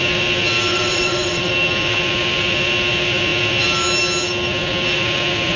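SawStop table saw with a 40-tooth 10-inch blade running with a steady hum, crosscutting hard maple boards on a sled jig. Two brief cuts through the wood come about a half and three and a half seconds in.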